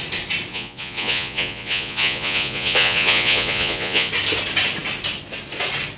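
A whippet's and a Sealyham terrier's claws clicking and pattering on a wooden floor as the two dogs move about together: a rapid, uneven run of light clicks.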